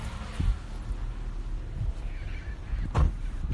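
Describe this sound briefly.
Steady low rumble of a car cabin on the move.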